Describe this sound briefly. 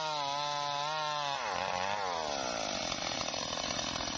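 Two-stroke chainsaw cutting through a teak log. The engine is held high at full throttle through two long stretches of cutting.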